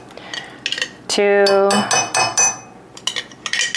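A spoon clinking and tapping against a glass jar and a glass measuring cup as yogurt is scooped out and knocked off into the cup: a scatter of light, sharp clinks.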